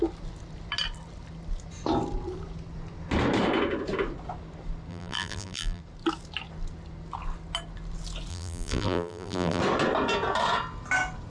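Kitchen clatter of bowls, ladle and utensils clinking and knocking while bowls of phở are made up, with two longer rushes of noise, about three seconds in and again about nine seconds in.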